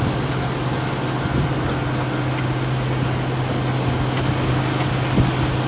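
Steady low hum over an even outdoor noise, with occasional low thumps of wind hitting the microphone.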